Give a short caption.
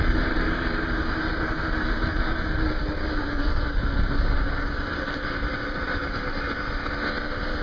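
Engine running with its pitch gliding up and down, over a loud low rumble.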